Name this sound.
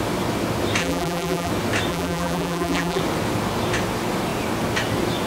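clock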